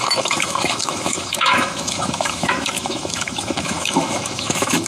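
Pork belly sizzling faintly on a cauldron-lid griddle, the fat crackling in scattered small clicks over a soft hiss, with one brief louder sound about one and a half seconds in.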